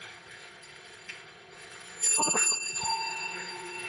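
A bell-like ring that starts suddenly about two seconds in and rings on, fading slowly, with a lower steady tone joining about a second later. Faint ticks before it.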